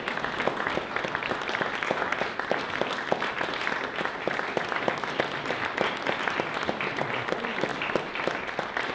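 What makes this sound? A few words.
applause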